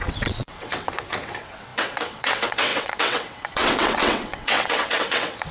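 A soda vending machine being slapped and banged by hand on its front panel: a quick, uneven series of hard knocks that starts about half a second in.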